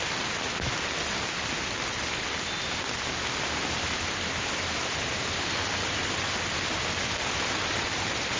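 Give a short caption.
Steady rain falling and splashing on wet ground: an even hiss with a few sharper single drop hits scattered through.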